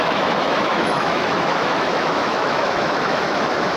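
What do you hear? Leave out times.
Shallow mountain stream running over stones and small riffles.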